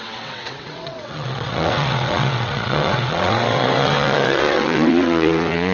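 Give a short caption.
Enduro dirt bike engines revving hard and dropping back, again and again, the pitch sweeping up and down.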